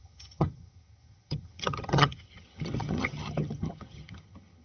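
Knocks, bumps and rustling on a fishing kayak as the angler moves from standing to sitting in its seat: a sharp knock about half a second in, a louder cluster of bumps around two seconds in, then more shuffling.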